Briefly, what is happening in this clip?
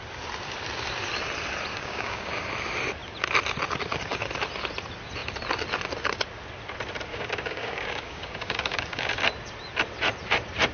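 Fingertips and nails scratching and tapping on a trampoline's safety enclosure, its mesh net and foam pole padding. The taps come in several short clusters of quick, sharp clicks over a faint outdoor background hiss.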